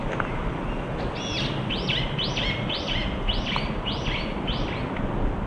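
A songbird singing a run of about eight high, arching notes, roughly two a second, over steady low outdoor background noise.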